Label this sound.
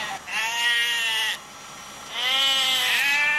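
steam locomotive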